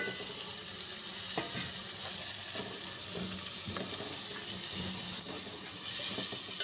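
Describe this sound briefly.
Sliced tomatoes and onions sizzling in hot oil in a metal pot, stirred with a metal spoon that clinks and scrapes against the pot, a couple of the clinks ringing briefly.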